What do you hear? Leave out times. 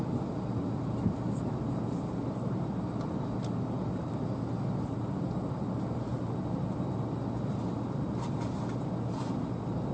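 Steady low rumble inside an airliner's cabin as it taxis with its jet engines at idle.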